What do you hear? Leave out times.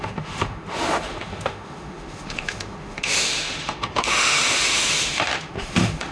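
Hands clicking and knocking wires, connectors and tubing inside a plastic enclosure that holds a 24 V RO booster pump, over a faint steady hum from the pump, still running.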